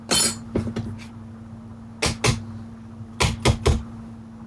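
Sharp clacks of die-cutting plates and thin metal dies being handled and knocked together. There is a loud one near the start, two more a little after two seconds in, and three quick ones in a row after three seconds.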